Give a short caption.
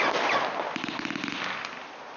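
Pyrotastic consumer firework going off: runs of rapid sharp bangs alternate with longer stretches of dense crackling.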